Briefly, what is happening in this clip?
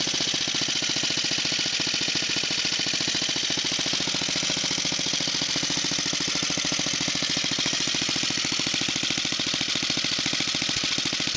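Tecumseh HS40 4 hp single-cylinder four-stroke engine on a snowblower, running steadily.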